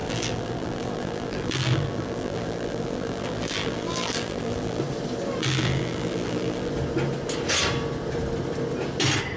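Four sharp knocks or bangs at uneven gaps of two to four seconds, over a steady machine hum.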